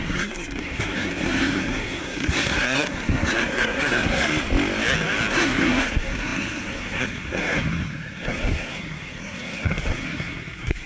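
Kawasaki motocross bike's engine, heard from a camera mounted on the bike, revving up and down repeatedly while riding on a dirt track, with a few sharp knocks near the end.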